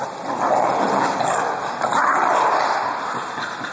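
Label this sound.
dog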